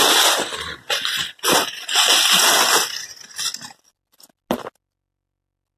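Dry grass, leaves and twigs rustling and scraping against the phone and its microphone as it is pushed through brush, in several bursts with short breaks. A single sharp click comes about four and a half seconds in, and then the sound cuts to dead silence.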